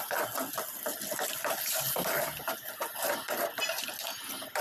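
A spatula stirring a wet onion-tomato masala in a pan with a little water just added, making irregular scrapes and light knocks against the pan over a faint sizzle.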